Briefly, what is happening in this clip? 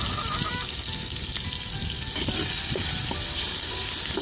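Vegetables sizzling as they fry in oil in an aluminium pot, with a metal spoon stirring and clicking against the pot.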